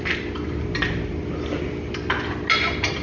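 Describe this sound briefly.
Spoons clinking and tapping against balut eggshells and dishes.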